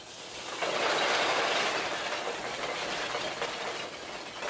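Styrofoam packing peanuts rustling and clattering as they are scooped out of a cardboard box by hand, a dense continuous rustle that swells about a second in and then carries on a little quieter.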